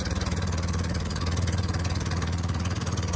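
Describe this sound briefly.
Outrigger bangka boat's engine running steadily under way, with wind and water rushing past.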